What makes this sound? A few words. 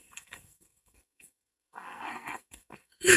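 cat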